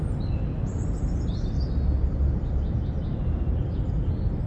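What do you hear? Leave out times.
Small birds chirping and trilling in short scattered phrases over a steady low background rumble of outdoor ambience.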